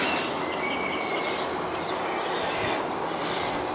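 A short knock right at the start, then a steady, quiet outdoor background with a faint brief high tone about a second in.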